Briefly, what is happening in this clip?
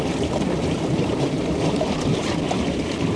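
Steady wind buffeting the camcorder microphone aboard a boat, over the boat's low rumble.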